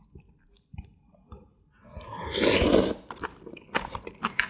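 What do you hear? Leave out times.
A person slurping jjajangmyeon noodles in black bean sauce, in several loud bursts.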